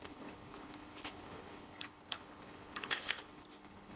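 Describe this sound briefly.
Small metal and plastic parts of a Triumph Roadster steering-wheel horn push and indicator switch being handled and taken apart.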